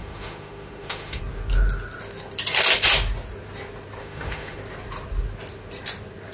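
Small knife scoring crispbread dough on a parchment-lined metal baking tray: a few short scraping strokes, the loudest about three seconds in and a couple more near the end.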